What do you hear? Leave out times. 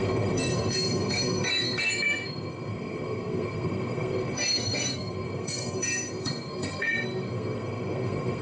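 Hand hammer striking a hot steel bar, a piece of bicycle kickstand, on a steel anvil to rework an L-bend. Each blow rings with a high metallic tone.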